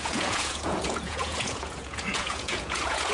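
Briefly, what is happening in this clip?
Bulls' hooves splashing and squelching in muddy water, with scattered, irregular small splashes.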